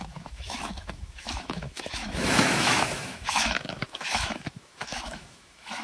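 Holstein cow chewing corn right at the microphone, with repeated crunching as the kernels break. About two and a half seconds in comes a louder rush of the cow's breath lasting about a second.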